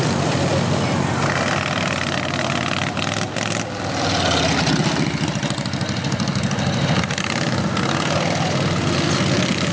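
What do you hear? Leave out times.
Modified racing lawn tractor engines running hard at speed around a dirt track, loud and continuous.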